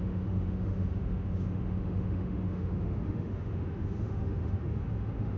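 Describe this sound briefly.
Car driving along a road, heard from inside the cabin: a steady low drone of engine and tyre noise that holds even throughout.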